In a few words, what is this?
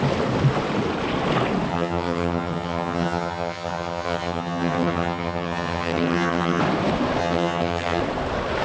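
sea waves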